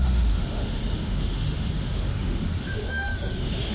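City street traffic: a van's low engine rumble as it pulls away dies down within the first half second, leaving a steady hum of traffic.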